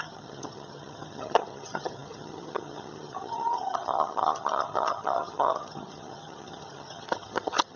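Chickens clucking: a run of short clucks a little under three and a half seconds in, lasting about two seconds, with scattered light clicks and rustles from pecking in wood shavings.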